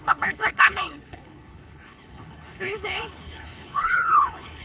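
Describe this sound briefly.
Gulls calling overhead in quick runs of short, yelping notes.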